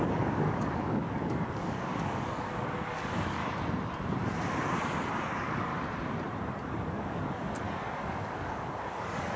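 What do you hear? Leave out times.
Jet engine noise from a Boeing 777-300ER's twin GE90 turbofans as the airliner lands just past the microphone.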